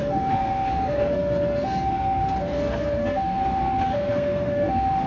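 Railway level-crossing warning alarm sounding a steady two-tone signal, high then low, about one full cycle every second and a half, over the loud rolling rumble of fuel tank wagons passing over the crossing.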